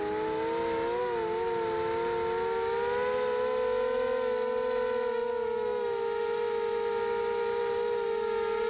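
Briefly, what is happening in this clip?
Motors and propellers of a 250-size mini quadcopter whining loudly, as picked up by its onboard camera.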